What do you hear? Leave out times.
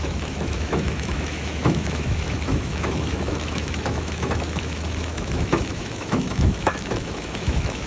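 Heavy rain mixed with hail pelting down: a dense, steady hiss with many sharp ticks of stones striking hard surfaces.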